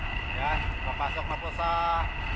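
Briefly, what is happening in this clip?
Wind rumbling on the microphone over a steady distant engine hum.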